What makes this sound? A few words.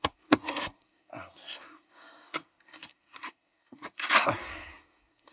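putty knife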